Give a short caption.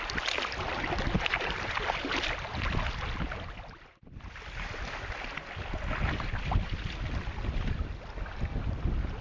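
Wind buffeting the microphone over choppy lake water, with small waves and paddle strokes splashing against a sea kayak's hull.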